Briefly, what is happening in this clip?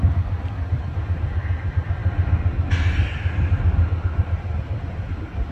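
Amtrak passenger cars rolling past on the rails, a steady low rumble of wheels on track.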